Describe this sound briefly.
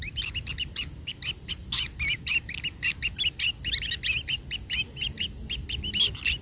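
White-throated kingfisher nestlings begging for food, a dense, continuous run of rapid high chirps.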